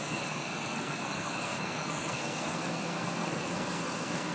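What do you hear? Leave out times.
2003 Ford F-150 engine idling steadily under the open hood, running lean with a vacuum leak at an intake rubber boot (codes P0171 and P0174, bank 1 and bank 2 too lean). Short bursts of high hiss come and go over the running engine.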